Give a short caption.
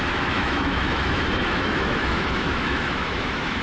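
Freight train container wagons rolling past, a steady noise of steel wheels running on the rails.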